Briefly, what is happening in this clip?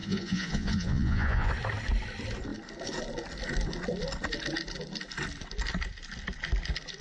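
Scuba regulator breathing heard underwater: gurgling surges of exhaled bubbles that come and go, with a hiss of inhaled air between them.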